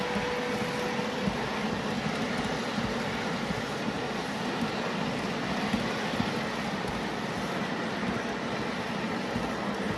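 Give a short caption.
A miniature railway train running along the track behind a scale Class 31 diesel locomotive.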